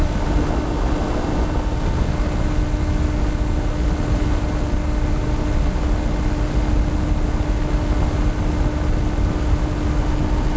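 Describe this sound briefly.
Wind rushing over the microphone of a camera mounted on a radio-controlled model aircraft in flight, over the steady hum of its motor and propeller.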